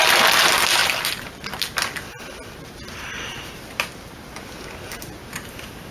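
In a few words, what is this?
plastic bag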